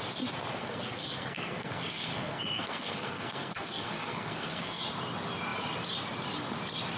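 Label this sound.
chirping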